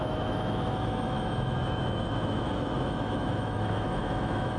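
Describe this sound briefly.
Helicopter turbine engines and main rotor running steadily on the ground, heard from inside the cabin: a constant mechanical drone with a high turbine whine that wavers slightly in pitch.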